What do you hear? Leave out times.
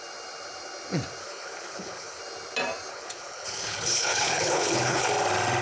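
A small termite-type hollowing tool cutting into spinning end grain on a wood lathe: a rough, steady shearing noise with a low drone underneath.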